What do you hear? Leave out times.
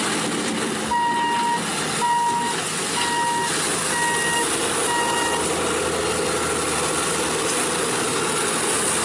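Bobcat T650 rubber-track skid steer's Kubota diesel running as the machine drives and turns on gravel.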